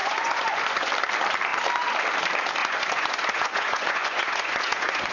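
Dense, steady applause from a roomful of people giving a standing ovation.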